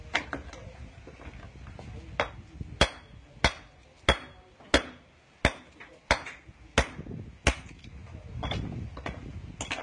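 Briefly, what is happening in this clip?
Mason's pick hammer striking a natural stone block to dress its edges.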